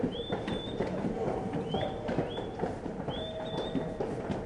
I was in the station when I heard this amazing bird sound; it was not familiar to me, so I walked around, trying to tune in and listen more. I found a place where the noise seemed louder, and listened for a while before realising the sound was strangely repetitive... I looked up to discover that there was a speaker above my head playing the sound. Not sure what the original bird call is, nor why it is playing in the Komaba Todai-mae station, but I thought this was an interesting feature of the Tokyo soundscape.
3 February 2017, 14:40